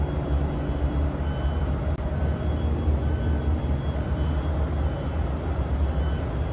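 Steady low rumble of an airport apron shuttle bus driving, heard from inside the cabin, with faint short high-pitched tones coming and going over it.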